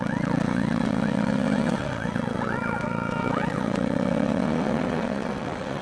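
Yamaha YZF-R125 motorcycle's single-cylinder engine running, its note dropping about one and a half seconds in. Over it a fire engine's siren wails in quick rising and falling sweeps, clearest in the first half.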